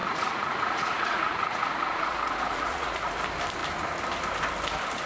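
Fire engine's motor running steadily, with a constant whine over a dense, even rumble.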